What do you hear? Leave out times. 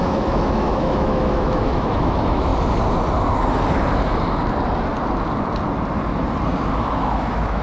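Bafang BBS02 750W mid-drive e-bike motor whining under load, under a steady rush of wind on the microphone, while the bike rides off-road.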